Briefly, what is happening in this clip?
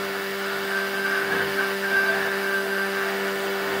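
Steady low electrical hum.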